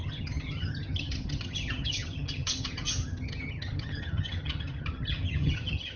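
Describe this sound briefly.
A pair of budgerigars chattering and warbling nonstop: quick squawks, chirps and sharp clicks.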